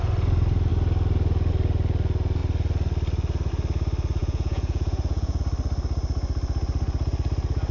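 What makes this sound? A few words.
vehicle engine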